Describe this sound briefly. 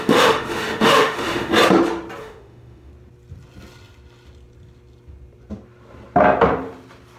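Handsaw cutting across a walnut board on a saw bench.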